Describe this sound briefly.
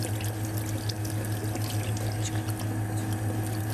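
Tap water running into a stainless steel sink while an espresso machine's metal shower screen is scrubbed under the stream, with a couple of sharp metal clinks. A steady low hum runs underneath.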